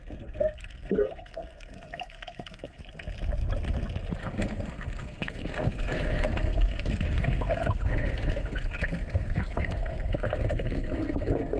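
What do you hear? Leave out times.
Underwater sound through a diving camera: water rushing and gurgling, with bubbly wavering tones and a few sharp knocks.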